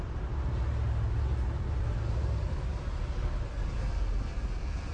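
Sportfishing boat's engines running with a steady low rumble, mixed with wind on the microphone and the rush of churned water along the hull.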